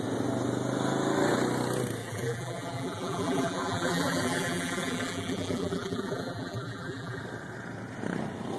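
Dirt bike engine running as the bike comes down a slope toward the listener, its revs rising and falling several times and growing louder overall as it nears.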